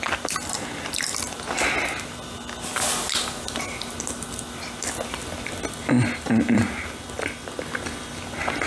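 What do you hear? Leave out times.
A person chewing and biting mouthfuls of shepherd's pie, with wet mouth noises and scattered short clicks, and now and then a fork touching the plate.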